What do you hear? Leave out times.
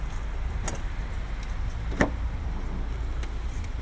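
A handheld camera being handled and repositioned inside a car: a low steady rumble with four short sharp clicks and knocks.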